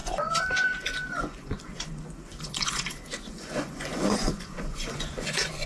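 Scattered clinks and taps of metal plates and spoons with soft eating sounds, two sharper clicks near the end, and a short high whistling tone about half a second in.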